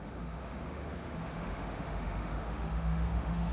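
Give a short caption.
Low rumble of a vehicle over city street noise, growing steadily louder.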